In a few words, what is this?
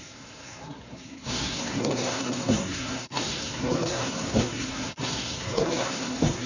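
faucet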